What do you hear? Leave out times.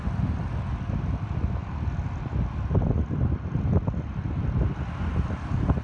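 Traffic and wind noise from riding through city traffic: a constant rough rumble of engine and wind buffeting the microphone.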